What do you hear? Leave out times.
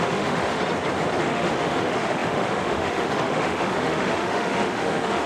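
Steam-hauled passenger train running on the rails with a steady rumble and clatter of wheels.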